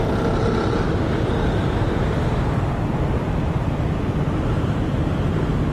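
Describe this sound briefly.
Motorcycle riding through city traffic: a steady engine rumble with road and wind noise.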